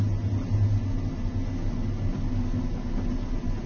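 Steady low drone of a cargo ship's engine heard from aboard, over a rushing noise of wind and sea.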